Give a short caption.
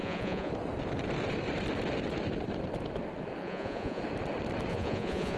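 Airflow buffeting the microphone of a camera on a paraglider in flight.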